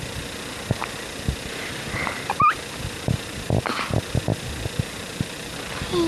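Newborn baby's small sleep noises: a short rising squeak about halfway through, among scattered soft clicks.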